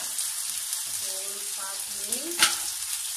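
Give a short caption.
Chopped onion, tomato and green chilli sizzling in hot mustard oil in a non-stick wok, stirred with a wooden spatula.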